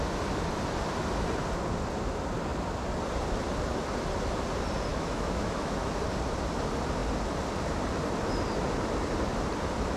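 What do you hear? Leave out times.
Steady rushing of river water pouring over a weir: an even, unbroken hiss.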